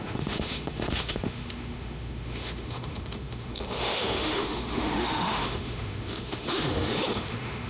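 Zipper on a soft-sided pet carrier being pulled open, a long rasping pull and then a shorter one, with a few light clicks from handling before it.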